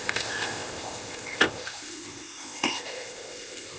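Light metallic clicks of an outside micrometer being slid over and off a Porsche 911E crankshaft journal to check whether it is on size, the sharpest about one and a half seconds in and another near three seconds, over a faint steady hum.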